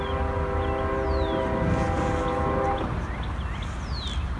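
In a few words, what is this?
train horn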